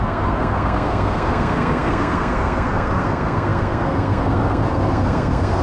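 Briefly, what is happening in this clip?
A large vehicle's low rumble growing steadily louder as it draws near, with a few higher whining tones drifting in pitch over it.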